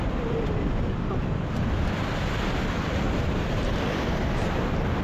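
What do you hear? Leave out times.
Rough storm surf washing against the sea wall in a continuous wash of noise, with wind noise on the microphone.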